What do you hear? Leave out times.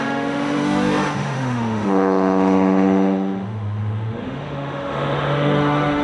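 Alfa Romeo GTV rally car's engine under hard acceleration as the car drives through bends at stage speed. The pitch climbs through the gears several times, dropping at each upshift or when the driver lifts off for a corner.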